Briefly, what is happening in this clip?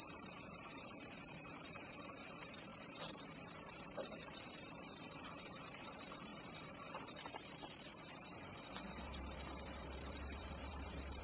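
Steady high-pitched chorus of singing insects.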